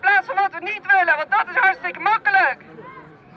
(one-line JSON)
{"title": "15O - Occupy Den Haag, Plein, speech Jessica", "date": "2011-10-15 14:00:00", "latitude": "52.08", "longitude": "4.32", "altitude": "9", "timezone": "Europe/Amsterdam"}